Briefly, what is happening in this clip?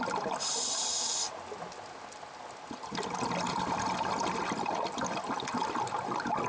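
Scuba diver breathing through a regulator underwater.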